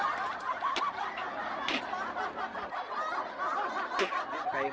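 Laughter from many voices at once, a dense, unbroken chorus at an even level.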